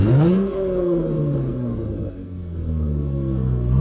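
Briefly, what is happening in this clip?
2015 Dodge Challenger SXT's V6 through a Flowmaster American Thunder exhaust, heard from behind the car.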